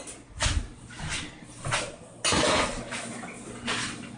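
Irregular clatter and rustle of cooking pots and utensils being handled, with a sudden loud noisy burst about two and a half seconds in.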